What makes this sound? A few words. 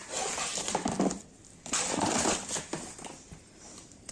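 paper bag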